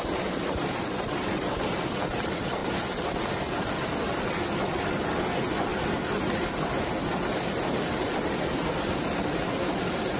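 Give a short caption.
Hollow-pin production machines running in a factory: presses stamping and forming metal strip, making a loud, dense, steady clatter with no let-up.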